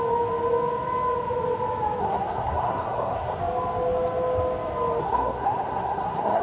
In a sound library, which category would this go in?
Soundscapes > Urban